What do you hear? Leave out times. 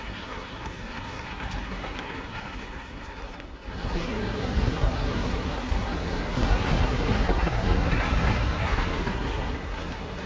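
Wind buffeting a GoPro's microphone on a moving mountain bike, a loud uneven rush with scattered small clicks and rattles.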